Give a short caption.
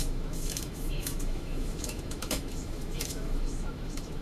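Trading cards being handled and flipped through by gloved hands: a scattered run of short clicks and card slides.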